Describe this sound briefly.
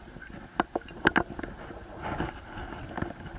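Irregular knocks and scrapes on an action camera strapped to a dog as the dog moves.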